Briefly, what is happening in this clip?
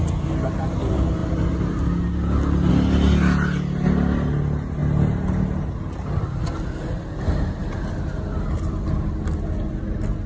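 Outdoor street noise.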